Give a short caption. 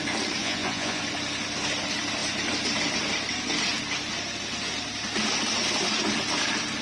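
Mini excavator engine running steadily.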